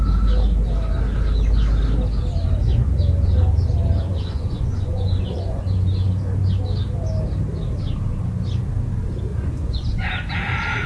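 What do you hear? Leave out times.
Many small birds chirping, over a low steady rumble.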